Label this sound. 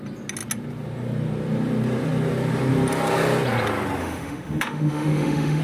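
vehicle engine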